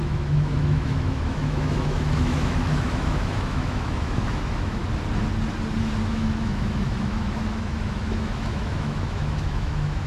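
Ocean waves washing and surging against a rocky shore, a steady rushing wash, with a low steady hum underneath that shifts in pitch a few times.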